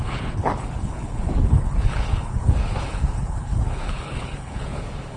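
Wind buffeting the microphone, an uneven low rumble, with a few faint clicks and rustles over it.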